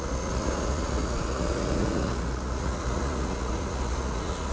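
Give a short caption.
Honda CRF300 motorcycle's single-cylinder engine running while riding along, mixed with heavy low wind rumble on the bike-mounted microphone.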